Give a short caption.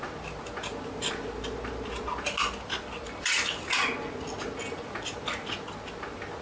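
Thin drinks-can aluminium being bent and crimped by hand and with small pliers: irregular light clicks and crinkles of the metal, with a few sharper clicks standing out.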